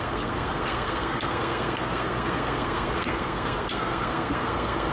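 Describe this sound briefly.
Chopsticks clicking against a ceramic rice bowl while rice is scooped and eaten: about six sharp, irregular clicks, with quiet chewing under a steady room hiss.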